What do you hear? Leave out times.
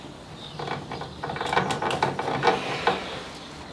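Crisp clicking and rustling from handling sweet pea plants as their shoots are snapped off and the leaves are brushed.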